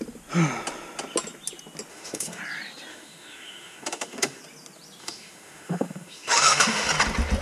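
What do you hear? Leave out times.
Scattered clicks and knocks.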